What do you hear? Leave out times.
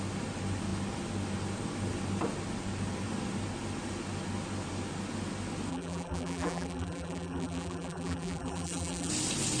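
Water boiling in a wide pan under a steady mechanical hum. About eight separate knife taps on a plastic cutting board come at irregular intervals as tomatoes are cut.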